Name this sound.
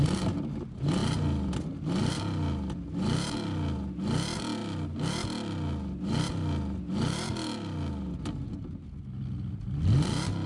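car exhaust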